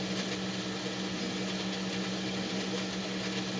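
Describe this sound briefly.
Metal lathe running steadily with a hum from its motor and spindle, as a hand file is worked against a small rod spinning in the chuck.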